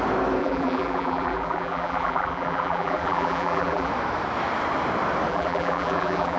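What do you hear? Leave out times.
Heavy road traffic: lorries and cars passing at speed, a steady rush of tyre noise with the drone of diesel truck engines standing out at times.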